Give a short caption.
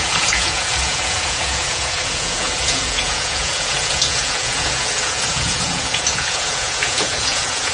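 Marinated anchovies deep-frying in hot oil in a pan: a steady sizzling hiss with scattered crackles.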